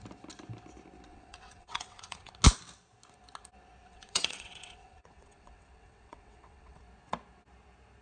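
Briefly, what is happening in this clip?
Clicks and clatter of small hard parts being handled and set down on a workbench.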